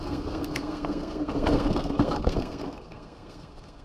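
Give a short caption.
Giant Fathom 2 mountain bike riding a dirt singletrack trail.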